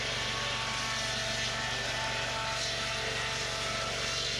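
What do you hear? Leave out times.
Lucas Mill 618 swing-blade sawmill running under load, its gasoline engine driving the circular blade through a pine log as the carriage is pushed along the rails.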